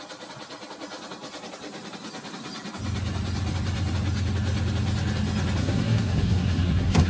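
Rail King toy trains running on plastic track: a rhythmic motor and wheel clatter that turns into a much louder steady drone about three seconds in as a locomotive comes close, with one sharp click near the end.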